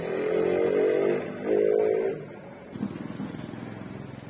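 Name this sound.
pressure washer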